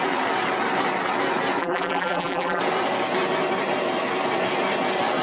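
Small handheld butane torch running with a steady hiss as it is swept over freshly poured clear resin to burst the air bubbles on its surface.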